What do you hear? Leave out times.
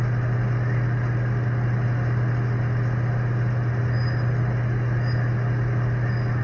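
Steady low electrical hum on the microphone signal, with a faint hiss over it. It is the humming fault in the recording, which the lecturer puts down to the microphone.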